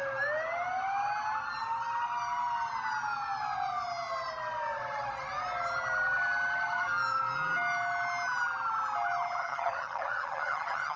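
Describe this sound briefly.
Several police sirens on Fox-body Mustang SSP police cars sounding at once and overlapping.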